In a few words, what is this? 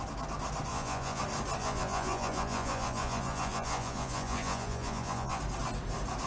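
pencil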